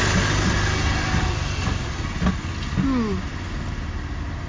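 A motor vehicle engine running past with a low rumble that slowly fades away, and a single sharp click about two and a half seconds in.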